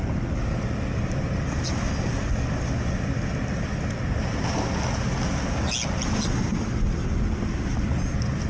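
Wind rumbling on the microphone over small waves lapping at the shore, with a few brief, sharp sounds, the loudest about six seconds in.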